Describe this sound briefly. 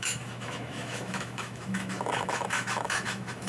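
Small sharp scissors cutting a slit in stiff cardboard.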